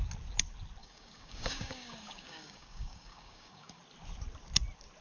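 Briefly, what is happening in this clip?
Wind gusting on the microphone in low rumbles.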